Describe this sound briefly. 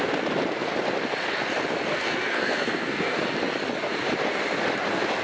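Twin-engine turboprop airliner's engines running as it approaches, mixed with steady wind noise on the microphone.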